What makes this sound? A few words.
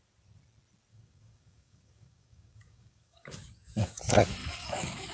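fishing rod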